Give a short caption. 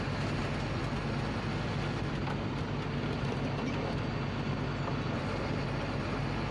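Flatbed tow truck's engine running steadily with a constant low hum, powering the winch as the overturned car is pulled over onto its side.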